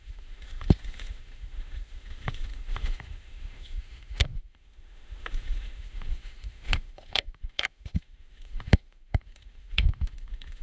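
Mountain bike ridden fast down a rough dirt trail: wind rumbling on the camera microphone, with many sharp clacks and rattles from the bike over bumps, coming thicker in the second half.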